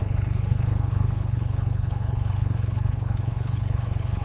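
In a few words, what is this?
motorcycle engine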